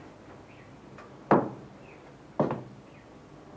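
Two sharp knocks about a second apart, each dying away quickly.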